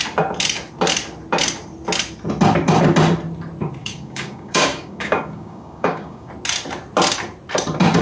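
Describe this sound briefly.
Hand tools and metal mounting parts clinking and clicking while bolts are fitted on a tractor's fuel tank mounting. There are scattered knocks, with two runs of rapid clicking.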